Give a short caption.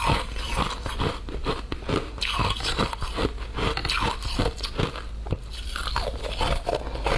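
Frozen coloured ice chunks and shaved ice being bitten and chewed close to a clip-on microphone: a dense, continuous run of sharp cracks and crunches.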